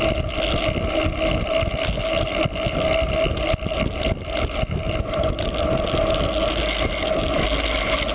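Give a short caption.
Cyclocross bicycle being ridden hard over rough race ground: a steady rush of tyre and drivetrain rattle mixed with wind buffeting the on-bike microphone.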